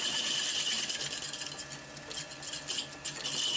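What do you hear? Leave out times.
Small metal lathe running with a steady motor and belt hum while a boring bar cuts the centre hole in a thin steel sheet-metal plate held in a four-jaw chuck.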